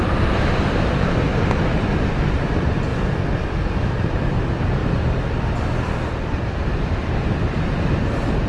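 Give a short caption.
Suzuki Gixxer 250's single-cylinder engine pulling under throttle.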